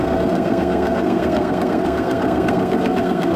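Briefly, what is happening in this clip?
Viking Jade 20 computerized sewing machine running steadily while stitching a decorative continuous-heart stitch. Its motor hums at one held pitch under the quick mechanical clatter of the needle.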